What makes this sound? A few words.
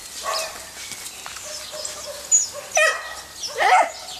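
dog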